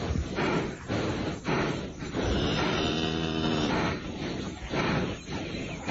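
A bull gives one long low bellow, about a second and a half long, partway through, while a Nguni bull and a Cape buffalo bull spar with horns locked. Short rough huffs recur every second or so around it.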